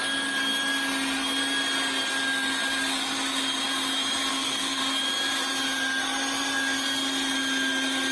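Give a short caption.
Yellow wet/dry shop vacuum running steadily with a high motor whine, its hose nozzle drawn through alpaca fleece to suck out grit.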